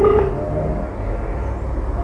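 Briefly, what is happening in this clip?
Ring-back tone of an outgoing call heard through a smartphone's speaker.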